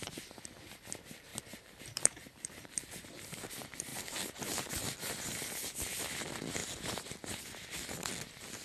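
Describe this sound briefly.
Close-miked handling sounds: scattered soft clicks and ticks.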